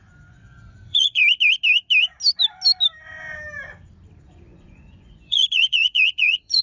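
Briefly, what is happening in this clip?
Orange-headed thrush (anis merah) singing.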